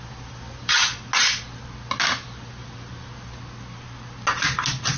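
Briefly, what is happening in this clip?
Kitchen knife cutting through bell pepper onto a plastic cutting board.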